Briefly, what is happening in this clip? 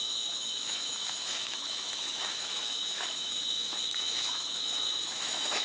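Night insect chorus in a forest.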